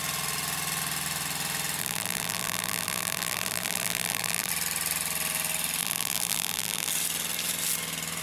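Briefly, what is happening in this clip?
Kubota B1400's three-cylinder diesel engine running steadily as the small tractor drags its implement through loose dirt.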